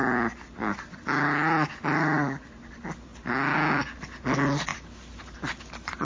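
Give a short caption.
A small Chinese crested dog play-growling in many short bursts, over and over, while play-biting at a person's hand.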